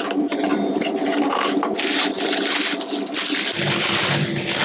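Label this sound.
packing paper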